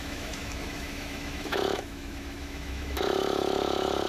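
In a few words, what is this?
tyre inflator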